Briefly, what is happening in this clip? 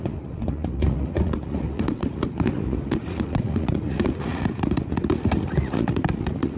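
Aerial fireworks display: a rapid, dense run of sharp bangs and crackling shell bursts over a low rumble.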